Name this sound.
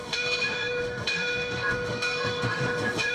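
locomotive bell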